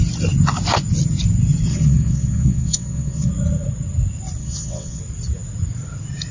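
Steady high-pitched drone of insects over a low rumble, broken by one sharp loud click about half a second in and a fainter click near the middle.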